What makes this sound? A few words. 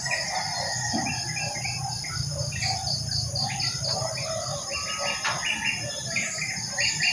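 rooster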